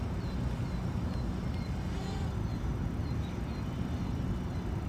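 Steady low rumble of wind on the microphone, with a bird giving short, high, falling chirps about two a second that thin out in the second half.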